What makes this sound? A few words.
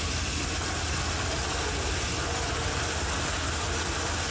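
water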